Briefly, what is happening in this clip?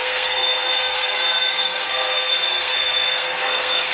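Revlon One-Step blow-dryer brush switched on.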